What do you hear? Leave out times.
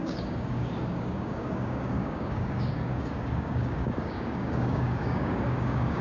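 City street ambience.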